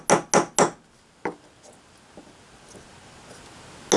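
Light taps of a small ball-peen hammer on a steel pin punch, driving a pin out of an awl's wooden handle: four quick taps in the first second, then two more close together near the end.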